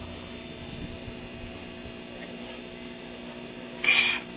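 Steady low electrical hum. About four seconds in, a short breathy exhale as a man finishes gulping water to cool a mouth burning from chilli, then a sharp click near the end.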